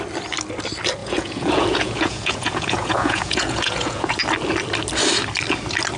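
Eating sounds from people eating spicy stir-fried webfoot octopus: wet chewing and lip smacks in many short clicks, with a brief slurp about five seconds in.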